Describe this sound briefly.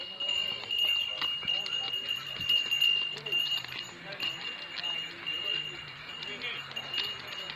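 Outdoor market bustle: distant voices murmuring and a donkey's hooves stepping on gravel, under a steady high-pitched ringing tone that runs throughout with brief breaks.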